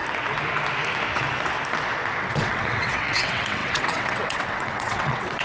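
Spectators applauding in an arena as a steady patter, with a single sharp knock a little before halfway and a few fainter ticks after it.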